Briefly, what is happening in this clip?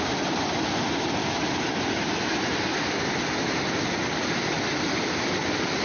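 A waterfall cascading down a rocky slope into a pool: a steady, unbroken rush of falling water.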